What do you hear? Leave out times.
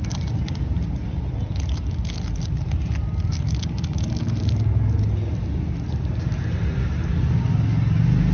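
Steady low rumble of road traffic.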